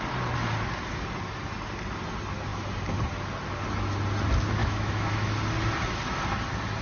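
Nissan Sentra Spec V's four-cylinder engine droning steadily at cruising speed under tyre and road noise, heard from inside the cabin.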